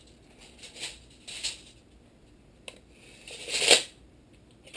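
Steel tape measure blade retracting into its case: a rattling whir that builds and stops sharply about four seconds in, after a few soft handling rustles.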